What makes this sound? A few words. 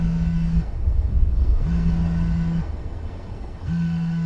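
mobile phone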